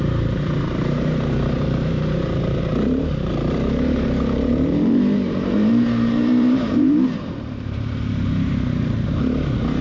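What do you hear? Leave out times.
KTM EXC enduro motorcycle's single-cylinder four-stroke engine revving up and down over and over as it is ridden.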